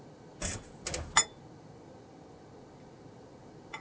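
A few faint scrapes and a light clink of a metal fork against ceramic bowls in the first second and a half, then near silence.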